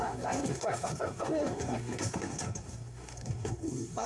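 Wordless vocal sounds from a person, with scattered short knocks as performers get up from wooden chairs on a stage.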